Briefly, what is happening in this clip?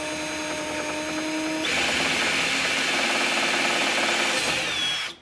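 Cordless drill drilling holes up through a Jeep Wrangler hard top.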